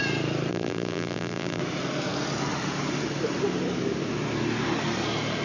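A motor engine humming steadily, low and even, with a couple of brief faint high chirps just after the start.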